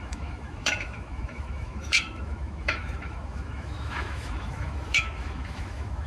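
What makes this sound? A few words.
fence hardware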